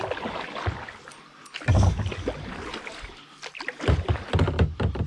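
Water splashing with hollow knocks and thumps on a kayak hull as a large hooked smallmouth bass is fought and brought alongside the boat. There are heavy thumps about two seconds in and again in the last second and a half.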